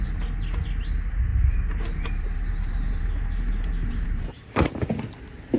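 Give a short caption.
Outdoor ambience.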